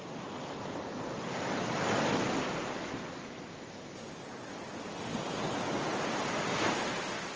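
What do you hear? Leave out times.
Sea waves washing in.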